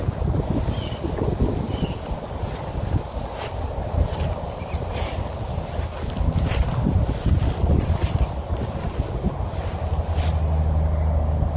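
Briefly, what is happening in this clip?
Wind on the microphone outdoors, a steady rustling rush.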